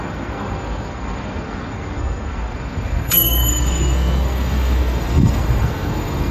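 Street ambience with a low rumble, and a single bright bell-like ding about three seconds in that rings on briefly.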